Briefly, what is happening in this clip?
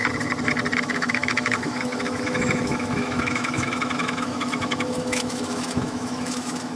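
Steel ball screw spun by hand through its ball nut, giving a fast, even rattle of the recirculating balls over a steady low machine hum.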